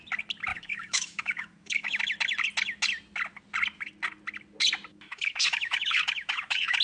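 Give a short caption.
Budgerigars warbling and chattering: a rapid, near-continuous stream of chirps, squawks and short clicks, with brief pauses now and then.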